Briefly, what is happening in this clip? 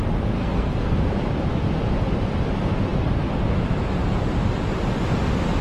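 Whitewater creek rapids pouring over granite boulders: a steady, full rushing of water that starts suddenly.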